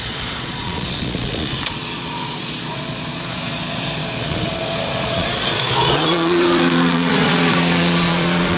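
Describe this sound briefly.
Giant-scale electric RC biplane flying past.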